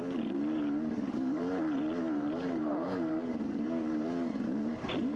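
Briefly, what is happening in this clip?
Dirt bike engine running under load while climbing a steep dirt hill.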